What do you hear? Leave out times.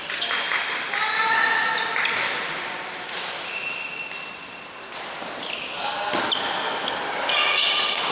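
Badminton rally in an indoor hall.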